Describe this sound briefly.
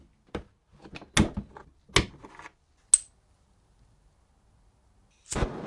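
Sharp clicks and knocks of hands and tools working on a wooden case.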